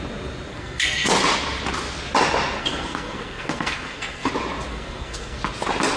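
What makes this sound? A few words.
tennis ball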